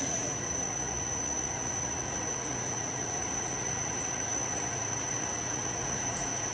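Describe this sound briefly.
Tormach CNC lathe running, its spindle turning the chuck with coolant spraying, while the tool feeds in slowly at reduced feed for a test facing cut.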